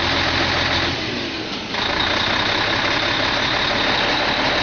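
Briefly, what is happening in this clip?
A heavy engine running steadily.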